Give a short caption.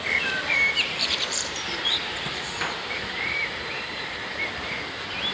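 Birds singing, with many short chirps and trills, over a steady outdoor background hiss.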